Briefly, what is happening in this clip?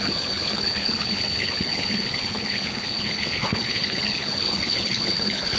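Outdoor ambience beside fish ponds: a steady high-pitched insect drone over an even hiss of running, trickling water.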